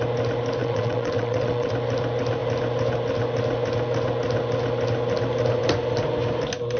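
Domestic sewing machine stitching a straight seam at a steady speed: a rapid, even needle ticking over a low motor hum. It stops shortly before the end.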